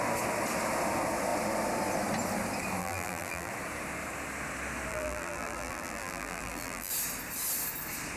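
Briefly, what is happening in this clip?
Street traffic.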